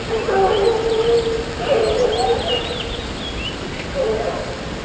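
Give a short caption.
Hounds giving tongue far off on a wild boar's trail.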